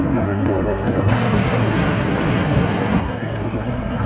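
Subway train running noise: a steady rush that grows louder about a second in and drops back near the end, under the murmur of passengers' voices.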